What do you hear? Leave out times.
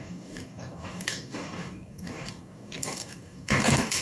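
Foil wrapper of a Pokémon card booster pack crinkling in the fingers as they pick at its sealed edge: a few sharp crackles.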